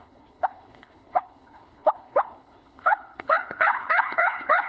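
A hunter calling through cupped hands: short squeaky notes rising in pitch, about one every half second. About three seconds in they turn into a faster, louder run of fuller notes, several a second.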